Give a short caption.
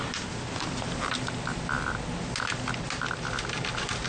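Scattered small clicks and taps of hands handling a laptop's disassembled parts and motherboard, over a steady low hum.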